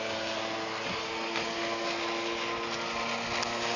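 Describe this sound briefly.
Motorboat engine running at a steady pitch, heard from aboard the boat's stern, over a rush of wind and water noise.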